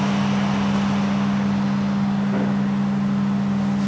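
Overhead projector running: a steady low hum on one pitch over an even fan hiss.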